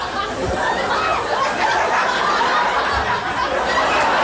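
A crowd of people laughing and chuckling at once, many voices overlapping at an even level.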